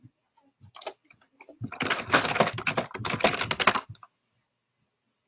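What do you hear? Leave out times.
Computer keyboard typing.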